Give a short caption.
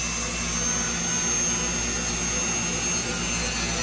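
Handheld rotary tool with a thin cut-off disc cutting through a beef shank bone ring lodged on a dog's lower jaw.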